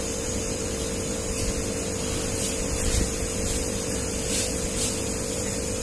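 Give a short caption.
Chopsticks and a spoon clinking now and then against a soup bowl during a noodle meal.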